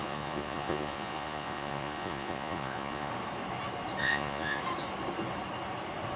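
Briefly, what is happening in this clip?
JR East E531 series electric train running, heard inside the car: a steady rumble of wheels on rail.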